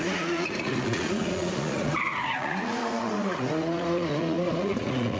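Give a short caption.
Subaru Impreza rally car's flat-four engine revving up and falling back again and again as it is thrown around a cone course, with its tyres skidding on the tarmac.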